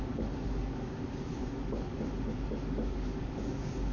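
Dry-erase marker writing on a whiteboard, a run of short, faint strokes and light taps as letters are written.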